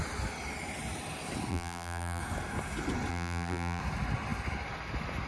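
An engine running steadily.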